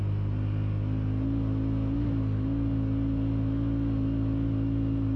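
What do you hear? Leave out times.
Yamaha Wolverine X4's twin-cylinder engine running at a steady, high speed under load through its CVT, which is fitted with a JBS primary sheave.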